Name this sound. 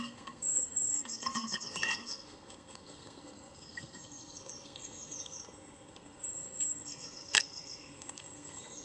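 songbird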